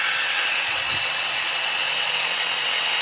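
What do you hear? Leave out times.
Old corded electric jigsaw cutting a wooden board with a steady whine, clearing out the corner left where two circular-saw cuts meet.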